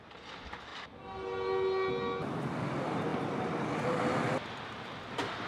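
An arena horn blows once for about a second and a half, starting about half a second in. A steady wash of noise follows and breaks off abruptly near the end, and a single sharp click comes just after.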